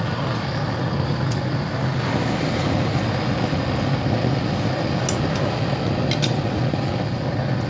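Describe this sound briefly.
A hose-fed gas torch burner running with a steady, low rushing noise as it heats thick paint and body filler on a steel motorcycle fuel tank. A few sharp clicks of steel scrapers against the tank cut through it.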